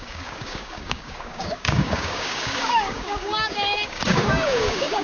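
Children swimming and splashing in a river, water churning in bursts, the strongest about two seconds in and again past the four-second mark. Children's high-pitched shouts and calls come through over it.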